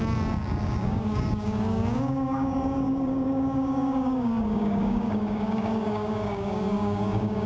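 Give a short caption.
Quanum Nova quadcopter's motors and propellers buzzing steadily, heard loud from its own onboard camera.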